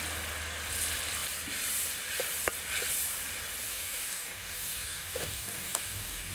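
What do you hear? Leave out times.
Tempering of mustard seeds, chana dal, curry leaves, dried red chillies, lemon juice, turmeric and salt sizzling in hot oil in an aluminium kadai.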